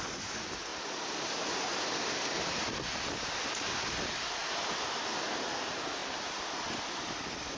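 Steady rush of wind buffeting the microphone mixed with sea surf, with no gull calling.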